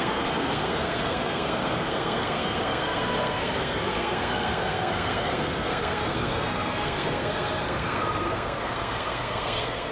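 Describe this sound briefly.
Kawasaki R211A subway train moving through an underground station: steady steel-wheel rumble on the rails.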